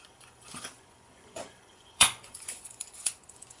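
Plastic suction-cup mount arm of a car phone dock being handled: a handful of separate hard plastic clicks and knocks, the loudest and sharpest a little after two seconds in.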